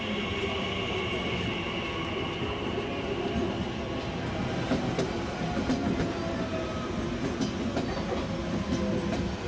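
Class 345 electric train pulling out along the platform: a steady running hum with tones that slowly fall in pitch, and sharp wheel clicks over the rail joints from about four and a half seconds in as it draws away.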